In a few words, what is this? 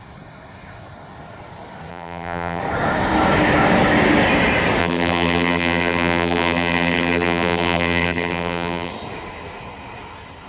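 train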